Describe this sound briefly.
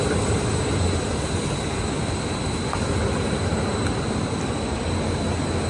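LYAN-1850 solidboard laminating machine running: a steady mechanical rumble and hiss with a thin high whine.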